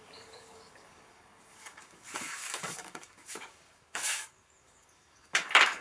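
Three short scraping, knocking handling noises, as a cup and a leather strap are handled at a wooden table, the loudest near the end. Faint bird chirps at first.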